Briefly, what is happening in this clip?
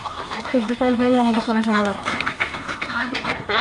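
Women's voices.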